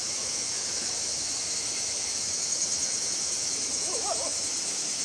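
Steady rush of a shallow river flowing over stones. A short wavering voice calls out about four seconds in.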